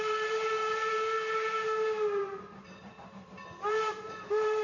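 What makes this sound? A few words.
steam whistle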